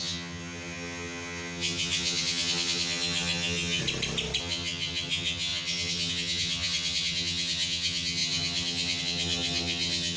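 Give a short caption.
Lovebird singing a long, very fast chattering trill, the drawn-out 'ngekek' that fanciers prize.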